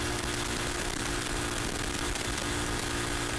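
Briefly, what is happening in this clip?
Red Cat CT70-clone mini bike's small single-cylinder engine running under way on a road ride.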